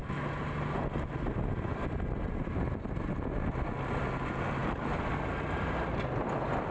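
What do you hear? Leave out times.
Motorcycle engine running on the move.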